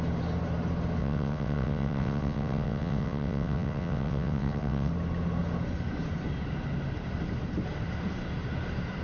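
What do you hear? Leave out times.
Inside a limited express train: wheels on rails and steady running noise.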